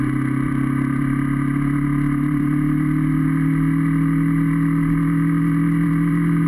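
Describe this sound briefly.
Honda CB500F's 471 cc parallel-twin engine under way.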